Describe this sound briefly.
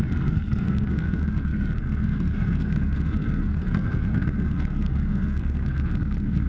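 Turbocharged Subaru EA81 engine of a Dragonfly Mark II, driving a three-blade Warp Drive propeller, heard from inside the cockpit, running steadily.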